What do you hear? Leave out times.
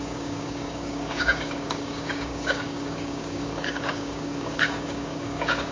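Scattered light clicks and taps of kitchen utensils against dishes as mashed garlic is spooned onto raw pork in a glass baking dish, over a steady low hum.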